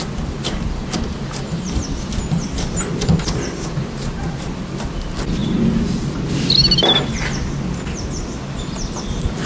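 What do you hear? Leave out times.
Sticky glutinous rice dough being kneaded, patted flat and folded with a plastic scraper on a silicone mat: soft squishes, pats and small clicks.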